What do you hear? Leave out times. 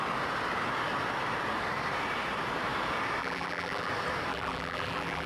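Boeing 717 airliners taxiing at idle thrust, their rear-mounted Rolls-Royce BR715 turbofans giving a steady, even rush of jet noise that does not rise or fall.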